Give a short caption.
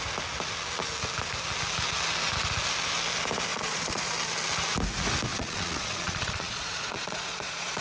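Fireworks display: aerial shells bursting with sharp bangs over a continuous crackling hiss.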